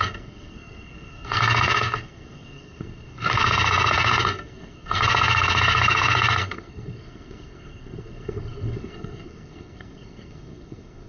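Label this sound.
airsoft gun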